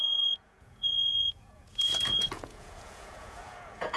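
Microwave oven beeping at the end of its cycle: three high, steady beeps about a second apart, each about half a second long, followed by a couple of sharp clicks.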